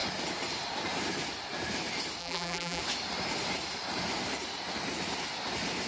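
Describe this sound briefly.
A freight train hauled by an EF210 electric locomotive approaches and passes close by, as a level crossing's warning bell rings with a steady tone.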